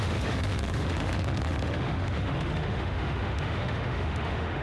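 Dassault Rafale's twin Snecma M88 turbofans in full afterburner during the takeoff roll and liftoff: a loud, steady jet roar with a crackling edge.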